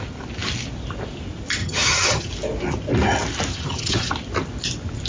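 Close-miked eating sounds of a person eating rice and dal by hand: wet chewing and mouth clicks and smacks, with a louder low thump about three seconds in.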